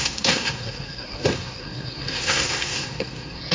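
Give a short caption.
Machete chopping at purple sugar cane stalks.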